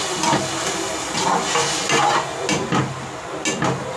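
Sliced broad beans sizzling as they fry in oil in a metal kadai, stirred with a perforated metal spatula. Several short scrapes and knocks of the spatula against the pan stand out over a steady hiss.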